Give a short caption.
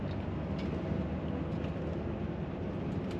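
Lorry engine and road noise heard inside the cab while cruising at steady speed: a steady low drone with tyre hiss.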